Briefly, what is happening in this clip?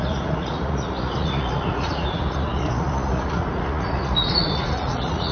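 Small birds chirping and twittering in short scattered calls, over a steady low background rumble.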